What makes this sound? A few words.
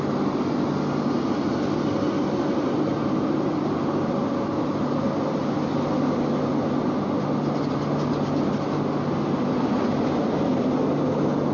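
electric train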